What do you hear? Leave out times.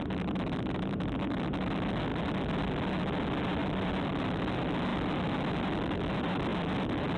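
Jet airliner engines running at takeoff thrust, heard from inside the passenger cabin over the wing, with the rumble of the wheels on the runway: a loud, steady noise with a low drone that holds even.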